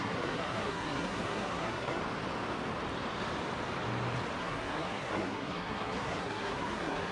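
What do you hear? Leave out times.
Fast river water rushing steadily over shallow rapids.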